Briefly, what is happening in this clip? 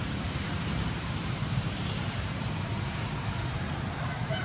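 Steady low background rumble.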